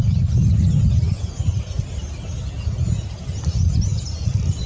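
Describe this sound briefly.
Small birds singing and calling in woodland.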